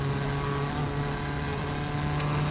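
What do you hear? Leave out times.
Inside the cabin of a 2007 Subaru WRX STI rally car with a 2.0-litre turbocharged flat-four at speed on a gravel stage: the engine runs hard, its pitch climbing and dropping in steps through the gear changes. Frequent sharp cracks and clatters sound over it.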